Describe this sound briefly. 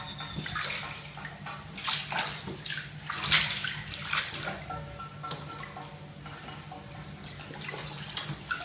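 Bathwater sloshing and splashing in a full tub as a person moves about in it, in irregular bursts with quieter stretches, over a steady low hum.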